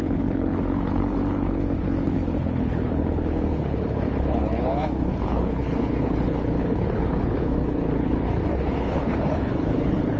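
A Suzuki DR-Z400SM single-cylinder four-stroke engine running steadily at low road speed, with other dirt bikes and quads in the pack around it. Near the middle, an engine revs up and straight back down once.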